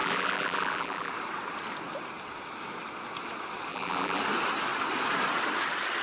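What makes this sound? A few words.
waves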